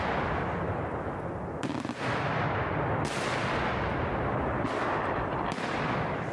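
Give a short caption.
A daytime aerial fireworks display.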